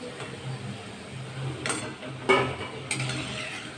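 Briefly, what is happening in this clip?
Chickpea koftas sizzling in hot oil in a kadai while a metal slotted spatula scrapes and clinks against the pan, lifting them out.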